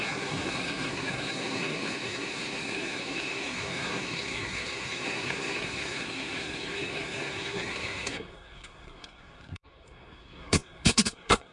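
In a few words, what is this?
lathe drilling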